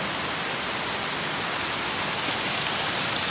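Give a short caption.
Steady rush of falling water, an even roar with no breaks.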